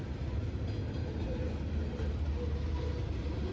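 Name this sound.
freight train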